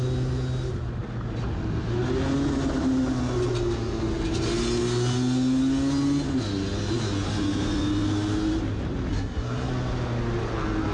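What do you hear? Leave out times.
Two-stroke Lambretta race scooter engine with an RB20 kit, running hard at high revs through a lap.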